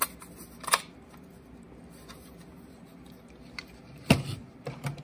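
A few light plastic clicks and one louder knock about four seconds in, from handling a Cerberus Pyrotronics DI-3 smoke detector as it is fitted back together.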